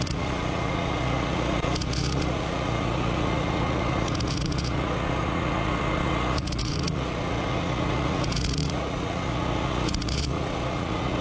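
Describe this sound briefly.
MIG welding gun laying a filler bead on a steel fence pipe joint: a steady arc crackle.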